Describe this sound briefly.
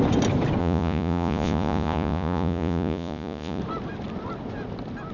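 Tyre and wind noise from an SUV towing a travel trailer along a gravel road, fading slowly.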